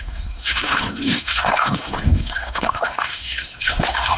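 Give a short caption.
Feet wading through shallow seawater, sloshing and splashing irregularly with each step.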